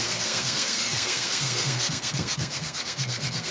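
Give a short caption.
Hand sanding with abrasive paper on a restored steel radiator panel, in quick, even back-and-forth strokes.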